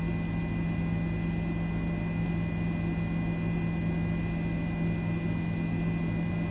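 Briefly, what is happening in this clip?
A steady, unchanging hum made up of several fixed tones, the deepest one strongest, over a light hiss, with no other sounds standing out.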